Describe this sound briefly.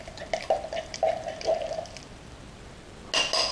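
Metal utensil stirring warm, chopped soft-plastic bait in a glass measuring cup. First soft scraping.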